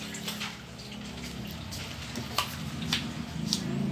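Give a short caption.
A PVC barrel pipe being pushed and twisted into a larger PVC housing pipe: plastic rubbing and scraping with several sharp clicks, over a low steady hum.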